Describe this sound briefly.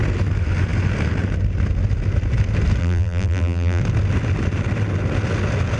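Freefall wind rushing over a body-worn camera's microphone: a loud, steady deep rumble with hiss above it.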